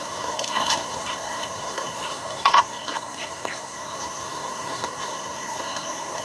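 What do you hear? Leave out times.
Metal teaspoon stirring tea in an enamel mug.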